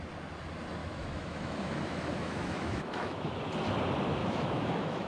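Sea surf breaking and washing over shoreline rocks, a steady wash of noise that swells through the middle and eases off near the end, with wind on the microphone.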